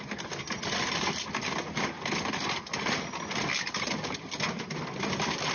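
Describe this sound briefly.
Twin-shaft industrial shredder's hooked cutter discs tearing up a white plastic appliance housing: continuous crunching with frequent sharp cracks and snaps as the plastic breaks apart.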